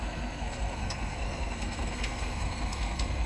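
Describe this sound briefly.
Heavy diesel engine running at idle with a low rhythmic pulse.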